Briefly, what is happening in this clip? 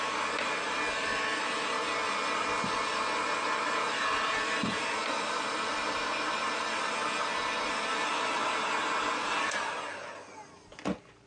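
Electric heat gun blowing steadily as it shrinks heat-shrink wrap over a battery pack.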